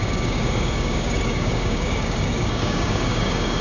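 Helicopter in flight heard from inside the cabin: steady engine and rotor noise, mostly a deep rumble, with faint steady high tones running through it.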